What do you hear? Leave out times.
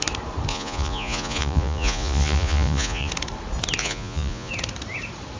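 A bananaquit splashing as it bathes in a shallow metal bird-bath dish, a run of quick water flicks and spatters. Short falling bird chirps come through several times over the splashing.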